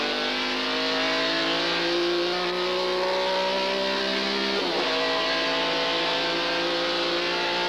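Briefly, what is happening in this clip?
A motor vehicle's engine accelerating through its gears.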